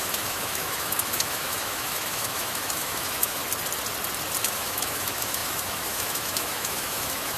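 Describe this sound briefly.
Heavy rain falling steadily on a street and parked cars: a dense, even hiss with many fine drop ticks.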